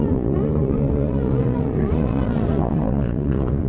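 Many motorcycle engines, mostly sportbikes, running together at idle, loud and steady, with some pitch wavering up and down as riders blip their throttles.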